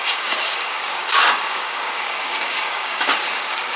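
Paperback manga volumes being handled and set on a shelf: one sharp slap of a book landing about one and a half seconds in, with a few light taps around it.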